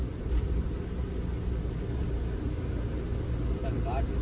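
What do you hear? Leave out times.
Truck engine and road noise heard from inside the cab while driving, a steady low-pitched drone.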